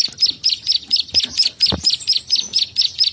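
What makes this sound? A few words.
prinia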